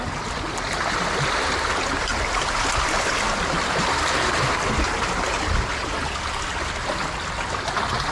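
Sea water washing and splashing, a steady rushing with a few faint clicks.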